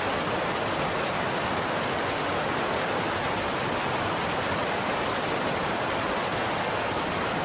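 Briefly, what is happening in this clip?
Steady rushing of river water flowing over rocks, an even hiss-like noise that stays constant throughout.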